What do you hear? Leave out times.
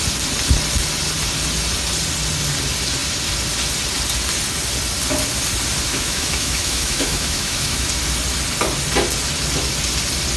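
Ground beef and corn sizzling steadily on a Blackstone flat-top griddle.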